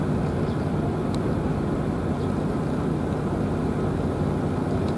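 Steady low mechanical rumble with an even level, with a couple of faint ticks over it.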